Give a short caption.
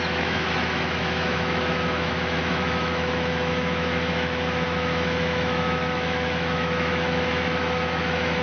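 Heavy machinery running steadily, a diesel-engine hum.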